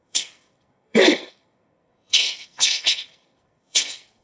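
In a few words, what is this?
exhalation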